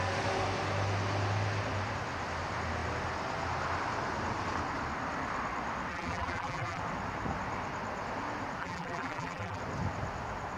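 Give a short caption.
Steady outdoor traffic noise.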